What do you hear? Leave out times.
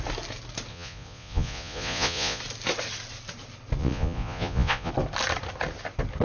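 Plastic wrapping being torn open and crumpled on a cardboard trading-card box, with the box handled: a run of crinkles, tearing and small knocks.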